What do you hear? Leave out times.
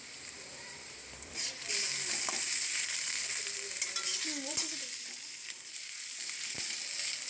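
Sliced onions and garlic paste sizzling in hot oil in a wok while a steel spoon stirs and scrapes them.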